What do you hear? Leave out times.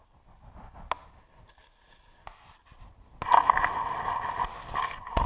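Scraping and crunching from the rubber track and wheels of a homemade motorized snow tow rolling over snow and slush.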